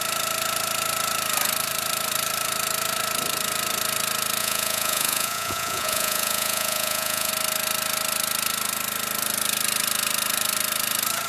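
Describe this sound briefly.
Small gas engine of a hydraulic log splitter running steadily, its pitch sagging briefly several times as it comes under load while logs are split.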